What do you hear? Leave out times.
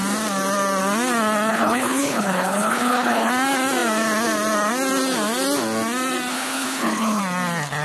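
Gas string trimmer engine running at high speed, its pitch wavering up and down as the line cuts through tall grass.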